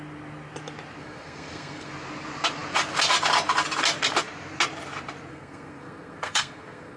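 A metal skimming tool clattering and tapping on a metal baking tray: a quick run of clicks about two and a half seconds in, a single tap, then a quick double tap near the end, knocking off dross skimmed from molten aluminium.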